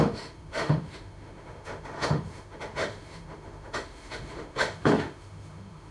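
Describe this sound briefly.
Chisel pared by hand down the slot of a wooden bridle joint.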